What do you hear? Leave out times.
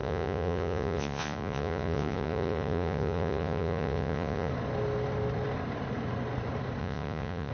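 Scania truck's engine running steadily to drive a truck-mounted loader crane, with a wavering whine that comes and goes as the crane works.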